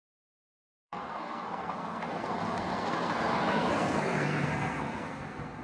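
Silence for about the first second, then a car passing by on a gravel road: tyre and engine noise swells to its loudest a little past the middle and fades toward the end.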